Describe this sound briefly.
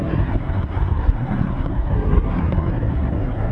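2013 Honda CB1100's air-cooled inline-four engine running steadily at road speed, mixed with wind rushing over the bike-mounted microphone.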